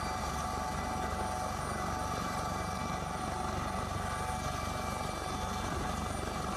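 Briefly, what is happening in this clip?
Helibras HM-1 Pantera military helicopter, an AS565 Panther with a Fenestron shrouded tail rotor, running on the ground with its rotors turning before takeoff: a steady turbine whine with several high steady tones over a low rumble.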